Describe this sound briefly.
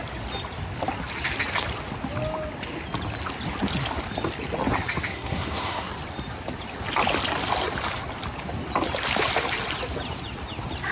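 A small raft being poled along a fast river: a long pole dipped and pushed into the water.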